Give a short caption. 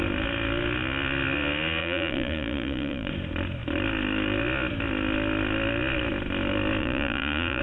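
KTM 250 XC-F four-stroke single-cylinder dirt bike engine running on the trail, its revs rising and falling constantly with the throttle.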